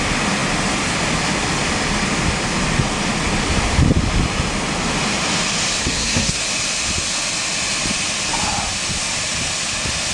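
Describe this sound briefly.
Steam locomotive hissing loudly with escaping steam.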